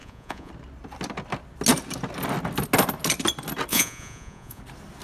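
Metal pullers and tools clinking and clattering in a steel toolbox drawer as they are shifted about by hand. It comes as a run of clicks and knocks that is busiest in the middle and quieter near the end.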